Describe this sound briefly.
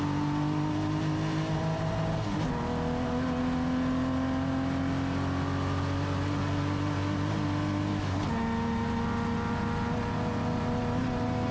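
A pre-1965 race car's engine at full throttle on track. The pitch climbs through each gear and drops sharply at each upshift.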